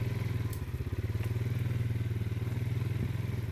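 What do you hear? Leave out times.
Off-road vehicle's engine running as it is ridden along a rough trail.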